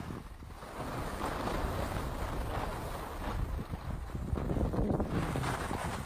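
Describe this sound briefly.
Wind rushing over the microphone of a skier going down a piste, mixed with the hiss and scrape of skis on snow.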